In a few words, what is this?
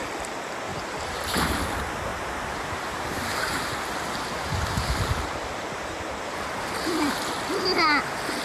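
sea waves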